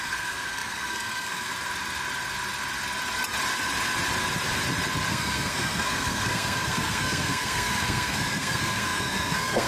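Car engine idling steadily under the open bonnet, with a steady high hum over the running noise and a slight rise in level about three and a half seconds in. The electric radiator fan stays off because the AC is switched off. A brief click comes near the end.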